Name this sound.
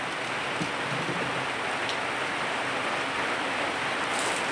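rain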